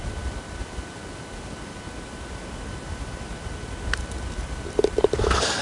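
Low wind rumble on the microphone, with a single light click about three and a half seconds in, from a short putt on a frosty green, and a brief low murmur near the end.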